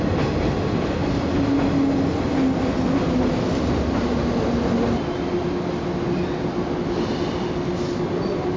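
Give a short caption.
JNR-type express electric train (583/485 series) standing at a platform.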